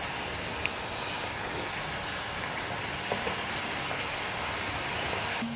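Thattu vadai (flat rice-flour discs) deep-frying in hot oil in a kadai: a steady sizzle, with a single click about half a second in, and a slight drop in level near the end.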